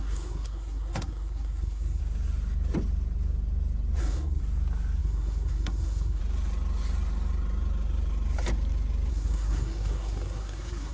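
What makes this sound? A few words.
diesel engine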